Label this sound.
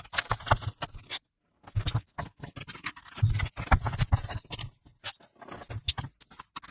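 paper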